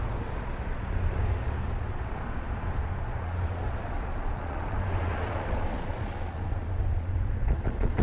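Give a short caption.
Norfolk Southern GE D9-44CW diesel-electric locomotive approaching at the head of a freight train: a steady low rumble that grows louder.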